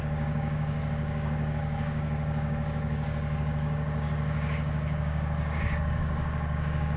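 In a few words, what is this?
ship engine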